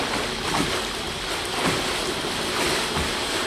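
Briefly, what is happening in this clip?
Tour boat moving along a river: a steady wash of water with a low, even motor hum.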